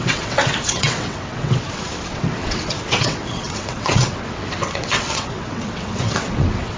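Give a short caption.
Hands kneading a wheat-flour-and-water dough in a glass bowl.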